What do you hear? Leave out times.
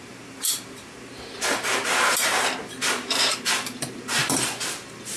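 Hands working the metal binding folder and polyester tape on a carpet binding machine, with the machine stopped: irregular metal clicks and rattles with rubbing of the tape.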